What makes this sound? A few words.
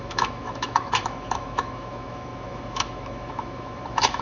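transmission parts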